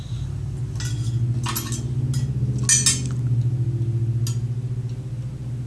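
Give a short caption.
Chihuahua growling low and steadily without a break, a warning growl at another dog that is pestering her while she tries to sleep.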